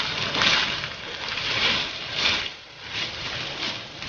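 Sliced onion, capsicum and carrot sizzling in oil in a nonstick frying pan as they are stirred and tossed with a slotted spatula, with repeated swishing, scraping strokes of the spatula through the vegetables.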